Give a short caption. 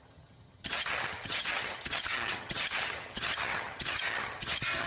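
Stevens Model 87A semi-automatic .22 rifle firing.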